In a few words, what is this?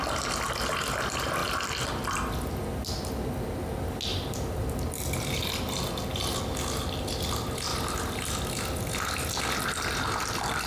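pouring water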